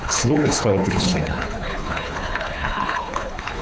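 People shouting and calling out on an outdoor football pitch as a goal is celebrated, over the open-air ambience of the ground. A louder voice comes in the first second or so, then fainter calls.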